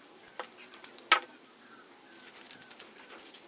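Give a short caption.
Cordless drill driving screws into a wooden table frame in several short bursts, the motor's pitch rising and falling with the trigger.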